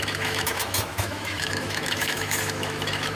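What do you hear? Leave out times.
8-channel capsule counting machine running: a steady low hum from its vibrating feed tracks.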